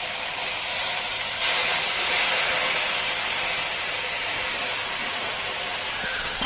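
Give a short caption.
Brinjal slices shallow-frying in oil in a nonstick pan, sizzling steadily while they are turned over with tongs.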